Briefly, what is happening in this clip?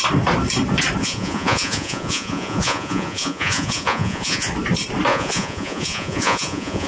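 Old mill machinery running: a low rumble with continual irregular clattering and knocking, and a faint thin whine that comes and goes.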